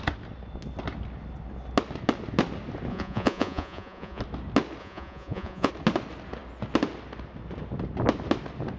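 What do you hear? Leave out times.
Fireworks display.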